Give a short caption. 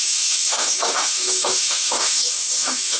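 Chopped onion sizzling in hot oil in a metal kadai, a steady hiss, while a metal spoon stirs it, scraping and clicking against the pan many times. The onion is being sautéed.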